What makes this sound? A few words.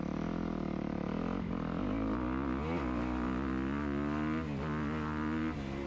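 motorcycle engine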